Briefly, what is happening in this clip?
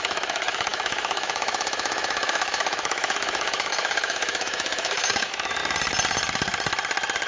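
Corded 120-volt electric jackhammer chiselling into a buried concrete footing.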